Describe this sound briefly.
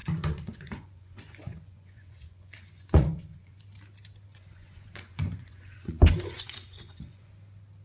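Cardboard loo-roll ball cat toy with a small bell inside, knocked and tumbling across a tiled floor: a scatter of light clattering knocks.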